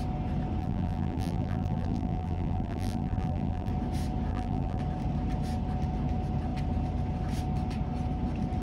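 Pen writing on a paper workbook page: faint, irregular scratching strokes over a steady low hum.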